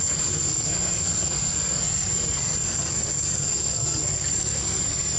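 Steady high-pitched insect drone, one unbroken tone, over a constant low rumble.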